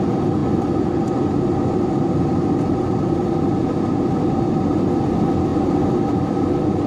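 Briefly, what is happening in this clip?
Steady cabin noise of an Airbus A321-200 in flight, heard from a window seat beside the wing. The engines and the air rushing past the fuselage make a constant drone, with a few steady humming tones running through it.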